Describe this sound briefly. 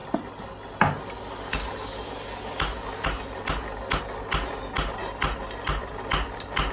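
Hand-forging a red-hot talwar blade on an anvil.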